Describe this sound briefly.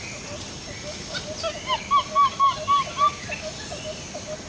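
A bird calling.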